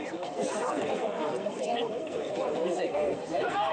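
Several people talking at once, an overlapping chatter of voices with no single clear speaker.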